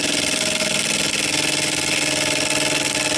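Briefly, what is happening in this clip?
Microcosm M89 miniature steam engine running steadily at speed, a steady hum with a continuous hiss of escaping steam over it.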